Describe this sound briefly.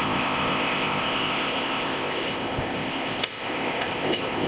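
An R32 subway train running through a tunnel: steady noise of steel wheels on rails and traction motors. The level dips briefly.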